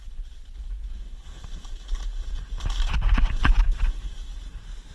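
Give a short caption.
Wind rumbling on an action camera's microphone during a downhill run over powder snow, with the hiss and scrape of sliding across the snow.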